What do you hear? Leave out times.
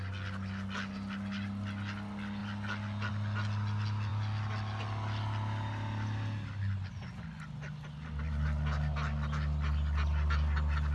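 Pekin and other domestic ducks quacking and dabbling their bills in shallow water tubs.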